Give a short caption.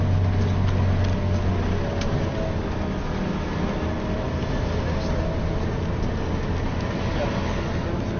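Bus engine and road noise heard from inside the cab while driving, a steady low drone.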